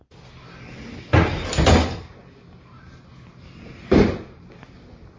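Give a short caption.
A door being handled and shut.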